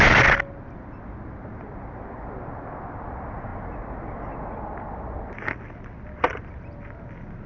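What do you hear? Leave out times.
Syma X1 toy quadcopter's electric motors and propellers whining loudly close to the onboard microphone, with a steady high tone.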